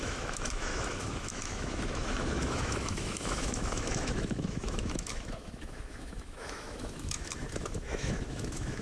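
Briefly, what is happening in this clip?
Mountain bike riding along a dirt singletrack: a steady low rumble of wind on the camera microphone and tyres on the dirt, with many scattered sharp clicks and rattles as the bike goes over bumps.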